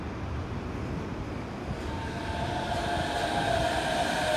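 Suspended monorail train approaching the platform, its running noise growing steadily louder as it nears, with a steady whine coming in from about one and a half seconds in.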